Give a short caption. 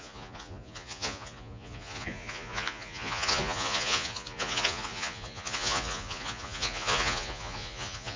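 Plastic courier mailer bag crinkling as it is handled and cut open with scissors, in faint irregular rustles.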